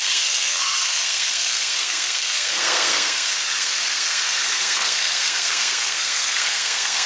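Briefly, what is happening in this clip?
Eggplant chunks frying in hot oil in a large wok over a fire, a steady sizzle.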